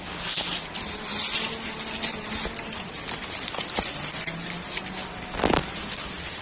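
A hand rustling through dry conifer needles and twigs on the forest floor around a porcino, with scattered light crackles and a sharper snap about five and a half seconds in as the mushroom is lifted free of the litter.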